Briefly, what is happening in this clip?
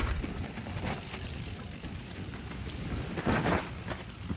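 Mountain bike ridden along a dirt forest trail: steady tyre noise with knocks and rattles of the bike over bumps.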